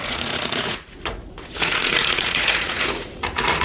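A tarot deck being riffle-shuffled by hand, twice: a short rapid fluttering riffle at the start and a second, longer one about two seconds in, followed by a few light taps as the deck is squared.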